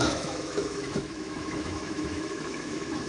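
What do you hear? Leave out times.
A metal ladle knocks and scrapes against a steel cooking pot of simmering curry sauce, over a steady hiss. There are a few louder metal clanks as a steel plate is used as a lid on the pot.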